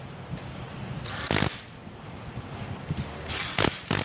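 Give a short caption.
Handheld cordless power tool run in short bursts.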